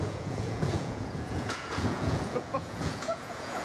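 Spinning roller coaster car rumbling and clattering along its track, heard from on board, with irregular knocks and jolts.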